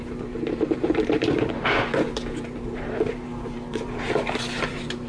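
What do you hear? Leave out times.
Hands handling a CD album's card packaging and paper inserts.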